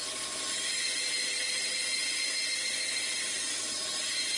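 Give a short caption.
Bandsaw running and cutting a thick block of wood along a curved outline: a steady high whine over the hiss of the blade in the wood, with a few brief changes as the cut turns.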